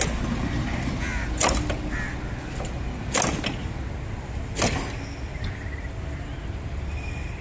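Four sharp knocks about a second and a half apart, the third the loudest, over a low steady outdoor rumble.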